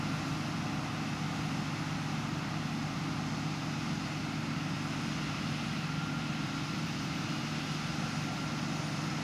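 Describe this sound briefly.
New Holland CX5090 combine harvester working in a barley crop: a steady diesel engine drone mixed with the noise of its threshing machinery.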